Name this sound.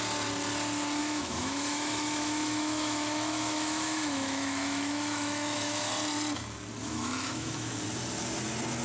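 truck engine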